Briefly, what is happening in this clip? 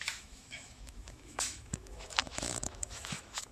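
Scattered light knocks, clicks and brief rustles from someone moving about and handling things, with no steady tool running.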